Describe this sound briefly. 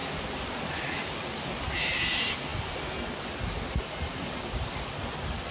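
Steady rush of a waterfall and creek cascading over rock, with a few short screeching calls from sulphur-crested cockatoos.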